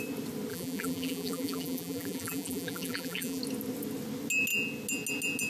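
A spoon stirring coffee in a cup: faint light ticks at first, then, about two-thirds of the way in, a quick run of ringing clinks of the spoon against the cup's side. A low steady hum runs underneath.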